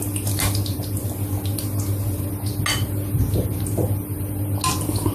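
A spatula clinking a few times against a metal pan and a ceramic bowl as a piece of curried salmon is served out, over a steady low hum.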